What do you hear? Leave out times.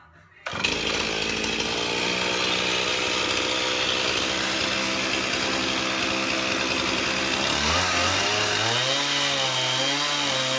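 Gas chainsaw cutting lengthwise through a thick timber beam, making a tenon cheek cut.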